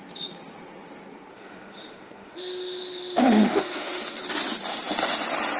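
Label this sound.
fabric rustling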